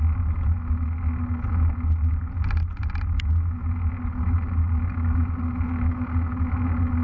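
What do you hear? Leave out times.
Wind rumbling on an action camera's microphone while a mountain bike rolls along, with a steady hum from its tyres on asphalt.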